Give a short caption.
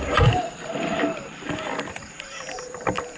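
Doves cooing.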